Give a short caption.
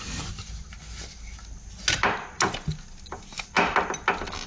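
Hand work on a car's belt tensioner and its mounting from underneath.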